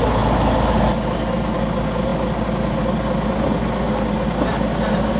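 Semi truck's diesel engine running steadily, its note dropping slightly about a second in, with a short hiss about four and a half seconds in.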